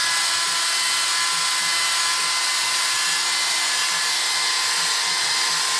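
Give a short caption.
Power drill spinning a foam polishing pad on a plastic headlight lens, a steady motor whine while polishing the wet-sanded lens.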